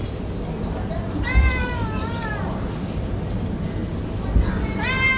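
A cat meowing twice: a wavering meow about one and a half seconds in and another near the end, with a run of short high chirps before the first. Two soft low bumps fall around the start of each meow.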